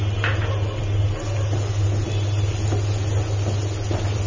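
Onions and spice paste sizzling as they fry in mustard oil in a nonstick pan, stirred and scraped with a wooden spatula, over a steady low hum.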